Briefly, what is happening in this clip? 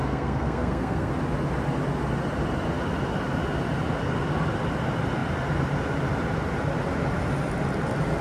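Tokyu 5050-series electric train in an underground station.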